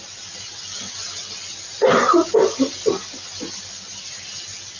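Chopped vegetables sizzling softly in a frying pan as they are stirred with a wooden spatula. A few short bursts of a person's voice come about two seconds in.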